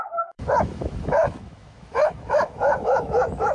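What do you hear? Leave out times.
Dog barking. A large pale dog first gives short, uneven vocal calls.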